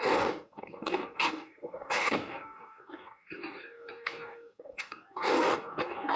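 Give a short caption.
A person slurping thick noodles, several wet sucking slurps in a row.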